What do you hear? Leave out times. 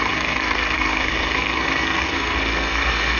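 Go-kart engine running at speed on board, over a heavy low rumble.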